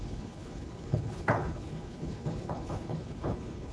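Several light knocks, irregularly spaced, over quiet room tone; the loudest comes about one and a half seconds in.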